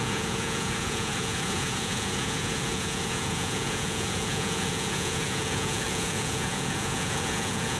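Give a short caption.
Claas Lexion 600 TT tracked combine harvester running under load, cutting and threshing oilseed rape: a steady engine and machinery drone with a faint whine. It grows slowly louder as the machine comes nearer.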